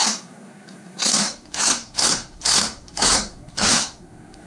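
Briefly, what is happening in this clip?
Cordless power driver turning a hose clamp screw in short trigger bursts: one burst.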